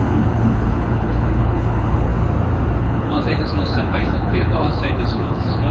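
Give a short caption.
Steady low hum and background noise inside the driver's cab of an Odakyu 8000 series electric train standing at a platform, while the train alongside pulls out.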